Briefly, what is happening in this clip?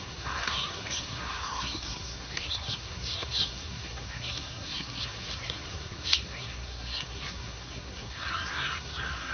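Birds calling over a faint, low, steady rumble.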